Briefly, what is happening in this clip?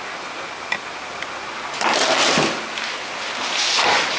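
Recoil-test rig jolting a mounted Discovery 3-12x40SF rifle scope.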